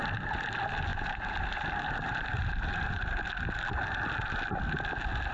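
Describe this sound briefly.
Boat engine running steadily.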